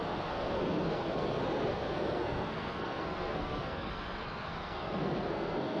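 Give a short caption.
Wind buffeting the microphone in irregular gusts, over a steady wash of surf.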